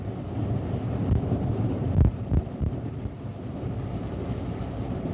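Storm wind buffeting a parked truck, heard from inside the cab as a steady low rumble, with a couple of dull thumps a little past two seconds in; storm waves crash against the breakwall beyond.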